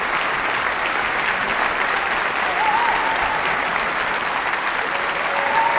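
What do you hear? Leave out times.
Theatre audience applauding steadily.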